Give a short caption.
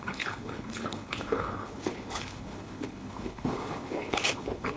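A person biting and chewing pizza, with irregular sharp clicking mouth sounds.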